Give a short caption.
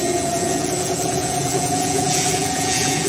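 HS1300 plastic film slitter rewinder running, slitting film and winding it onto rolls: a steady mechanical whir with a tone that rises slowly as the machine gathers speed toward 600 m/min.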